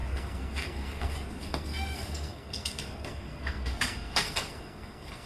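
A small knife cutting and scraping through the paper wrapping of a book box: a run of short scratches and clicks in the second half, over a low rumble that stops about two and a half seconds in.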